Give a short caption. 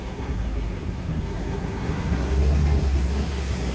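Cars driving past close by over a steady low traffic rumble.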